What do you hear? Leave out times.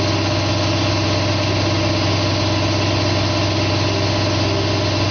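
Shop air compressor running steadily, a constant unbroken hum throughout.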